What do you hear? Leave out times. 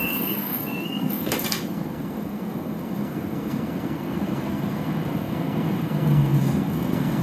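Inside a city bus pulling away from a stop: a short run of door-warning beeps.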